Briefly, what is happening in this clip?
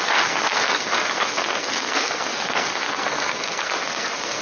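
Bicycle tyres rolling over a loose gravel road, a dense steady crackle of stones with occasional louder pops.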